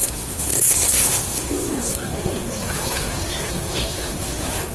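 Short rustling close to the microphone, twice, the louder about half a second in, followed by a faint distant voice.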